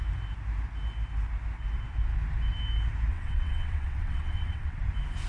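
A distant vehicle's reversing alarm beeping: a short, high, steady-pitched beep repeating a little faster than once a second, over a steady low rumble.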